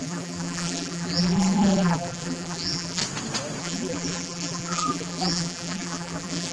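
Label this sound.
animal call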